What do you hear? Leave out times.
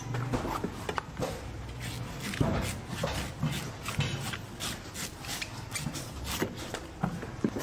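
Large knife chopping and shaving the husk of a green coconut held on a wooden block: a quick, irregular run of chops and scraping strokes.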